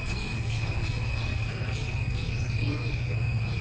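Steady high insect chirring pulsing about three times a second, over a low steady hum.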